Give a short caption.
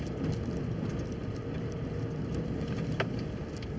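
Car running slowly on a dirt road, heard from inside the cabin: a steady low engine and tyre rumble with light rattles and ticks.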